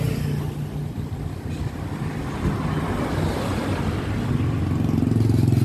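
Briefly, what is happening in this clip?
Road traffic heard from a moving vehicle on a busy city street: car and motorbike engines running with tyre noise.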